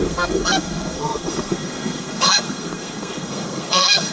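Canada geese honking: a few short, separate honks, the loudest about two and a half seconds in and just before the end.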